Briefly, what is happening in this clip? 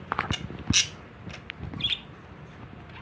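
Caged budgerigars (parakeets) chirping.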